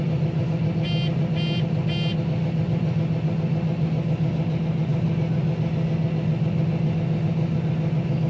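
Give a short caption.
Combine harvester engine and unloading auger running at a steady drone while wheat is unloaded, heard from inside the cab.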